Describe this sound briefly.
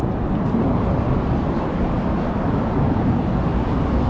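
Street traffic on a busy multi-lane boulevard.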